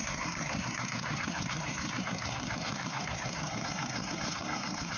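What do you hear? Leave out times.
Two-wheel walking tractor's single-cylinder diesel engine running steadily under ploughing load, a fast even chugging, with water and mud splashing around the disc plough.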